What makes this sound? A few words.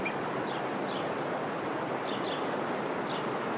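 birds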